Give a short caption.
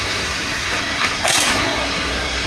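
Hydraulic crimping machine for metal roof sheet at work.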